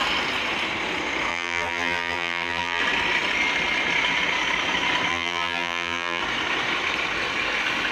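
Steady diesel engine sound of an OO gauge model diesel locomotive hauling a freight train past, with the running rumble of the train.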